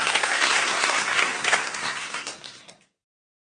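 Applause, a dense patter of many hands clapping, fading away and cutting off to silence about three seconds in.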